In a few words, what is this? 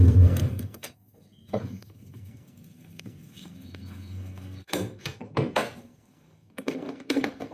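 clicks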